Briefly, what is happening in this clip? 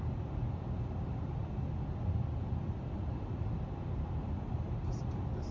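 Steady road noise heard inside a car cruising on a highway: a constant low rumble of tyres and engine, unchanging throughout.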